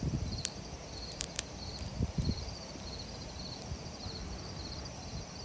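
Crickets chirping steadily in short pulsed chirps, about two a second, over a wood campfire that gives a few sharp crackling pops in the first two seconds. A low rumble from the fire is strongest near the start.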